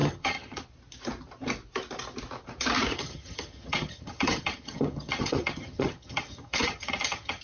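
Plastic carbonating bottle being pushed up and screwed into a SodaStream machine: a run of irregular plastic clicks and knocks as the bottle neck engages the threads, the loudest a moment after the start.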